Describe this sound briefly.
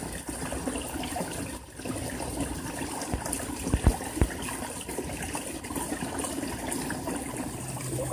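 Small backyard pond waterfall splashing steadily over stacked rocks into the pond, picked up through the LG G3 phone's faulty microphone.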